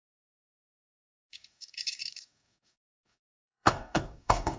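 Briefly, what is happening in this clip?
Small cardboard toy-car boxes and die-cast model cars handled by hand: a brief scratchy rustle.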